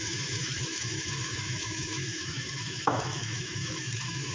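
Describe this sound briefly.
Cabbage and carrot strips stir-frying in a hot wok: a steady sizzle, with a wooden spatula scraping and clicking against the pan.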